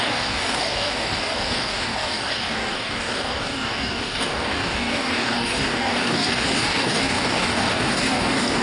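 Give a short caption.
British Rail Class 47 diesel locomotive running past with a train of coaches.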